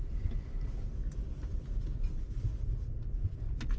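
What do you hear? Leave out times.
Scattered small clicks and knocks of hands and tools working screws, nuts and a bolt at a tractor joystick, over a steady low rumble.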